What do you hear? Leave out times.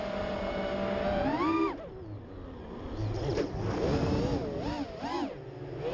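FPV quadcopter on an Armattan Chameleon Ti frame: its brushless motors and propellers whine, the pitch swooping up and down with every throttle change.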